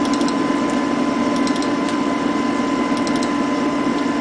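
Packard Bell Legend 406CD desktop computer running with a steady hum from its fans and hard drive, with several faint light clicks scattered through it.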